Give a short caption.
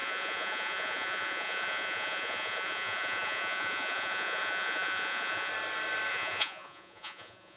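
Embossing heat gun blowing steadily with a fan-motor whine as it melts the coating on a paper cut-out.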